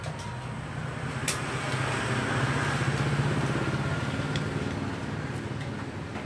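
A motor vehicle engine running steadily, growing louder for a couple of seconds and then easing off. A single sharp metal click comes about one and a half seconds in.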